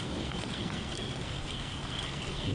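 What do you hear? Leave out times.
Steady rain hiss over a low rumble.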